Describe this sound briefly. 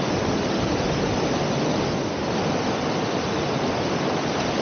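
Waterfall's steady rush of falling water.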